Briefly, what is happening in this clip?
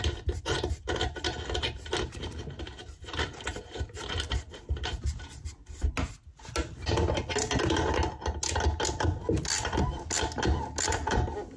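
Plumbing fittings handled under a ceramic basin: a braided stainless flexible tap connector is screwed onto the tap tail and its push-fit end is worked onto a copper pipe.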